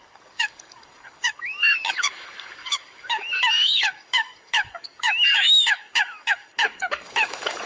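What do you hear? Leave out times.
Eurasian coots calling in a rapid, dense run of short sharp calls and clicks, several birds overlapping. This is a trappers' lure recording of rival coots calling competitively.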